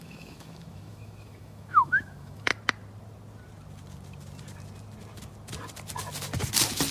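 A dog running through grass up to the microphone, its rapid footfalls and swishing through the grass growing louder toward the end. Earlier come two short high chirps and two sharp clicks.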